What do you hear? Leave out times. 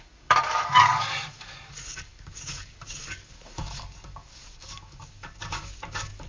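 Painted sheet-metal and brass parts of a toy steam engine clinking and knocking as they are handled and fitted together.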